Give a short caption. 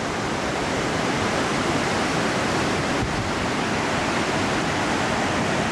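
Benham Falls on the Deschutes River: whitewater cascading through a rocky channel, a steady, unbroken rush of water.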